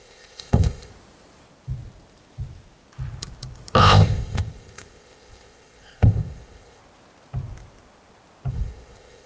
Lithuania, Utena, tree that speaks
another tree in wind that loudly proclaims its rights